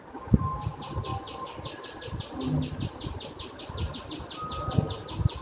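A rapid, even chirping trill from a small animal, about eight pulses a second, starting about half a second in. A few soft knocks of the marker and hand on the paper come beneath it, the loudest just before the trill starts.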